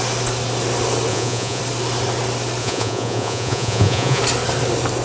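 Wooden spoon stirring hot turkey stock into a butter-and-flour roux in a stainless steel pan: a steady soft sizzle of the simmering gravy, with a few light scrapes of the spoon against the pan and a steady low hum underneath.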